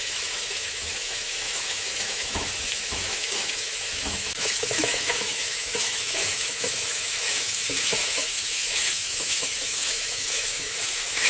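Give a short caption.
Sliced hot dogs and shredded chicken sizzling as they fry in an aluminium pot, with a spatula stirring and scraping through them.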